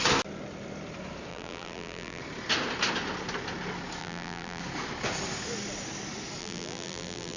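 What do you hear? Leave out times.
Heavy machinery's engine running with a steady hum, under voices of people nearby and a few sharp knocks.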